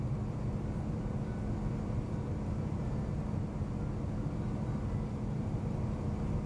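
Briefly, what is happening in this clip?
Steady cabin noise inside an Airbus A350-900 airliner on its descent: a low rumble with a constant hum.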